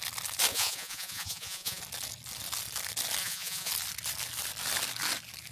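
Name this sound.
plastic wrapper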